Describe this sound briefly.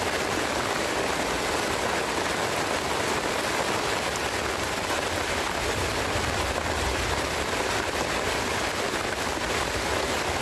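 Heavy rain falling on banana leaves, a steady dense hiss.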